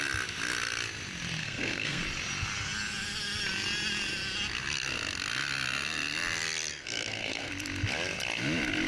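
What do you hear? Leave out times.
Kawasaki KX450F's single-cylinder four-stroke engine revving up and down as the throttle is worked around a sandy motocross track, with brief drops where the throttle is shut, heard from a camera mounted on the bike along with wind on the microphone.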